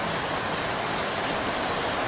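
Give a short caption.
Heavy rain falling steadily: a dense, even hiss of water that does not let up.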